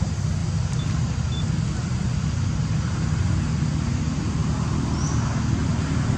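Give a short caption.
Steady outdoor background noise.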